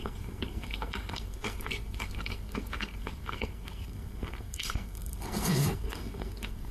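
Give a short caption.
A person eating close to the microphone: chewing and biting with many small wet clicks.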